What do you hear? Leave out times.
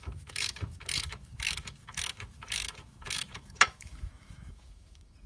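Ratchet tool working a seized pinch bolt on a car's front hub knuckle.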